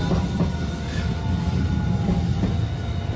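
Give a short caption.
Hiroden Green Mover APEX low-floor tram passing close by.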